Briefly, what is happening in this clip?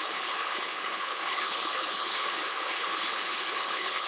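Belt grinder running with a golf wedge head held against the abrasive belt, grinding metal from the sole in light repeated passes to shape a custom sole grind. A steady hum and grinding hiss that swells and eases a little as the clubhead is worked against the belt.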